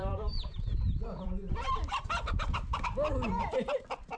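A chicken squawking and clucking in alarm as it is chased, with a fast run of loud squawks from about two seconds in.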